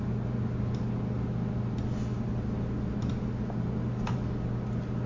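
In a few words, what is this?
mouse click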